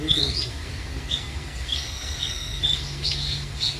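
Small birds chirping, many short high chirps over and over, with one longer held note about halfway through. A steady low rumble runs underneath.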